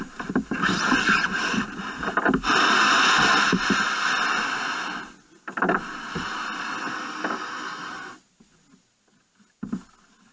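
Plastic kayak hull scraping over the sandy, gravelly shore as the boy climbs in and it is pushed off, with knocks on the hull. The scraping stops about eight and a half seconds in once the kayak floats, and one more knock follows.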